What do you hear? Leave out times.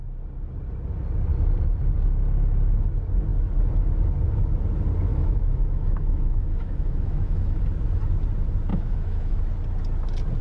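Steady low rumble of a moving car heard from inside the cabin: engine and road noise.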